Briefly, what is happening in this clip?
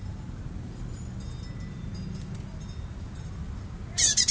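Caged blue-winged leafbird (cungkok) singing in five short bursts of fast, high, rattling repeated notes, the 'bessetan' phrases bird-keepers prize.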